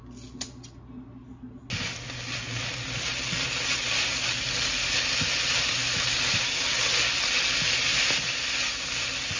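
Kitchen scissors snipping green onions a few times, then from about two seconds in, sliced beef, onion, carrot and scallions sizzling in a frying pan as they are stir-fried, with light knocks of the utensil against the pan.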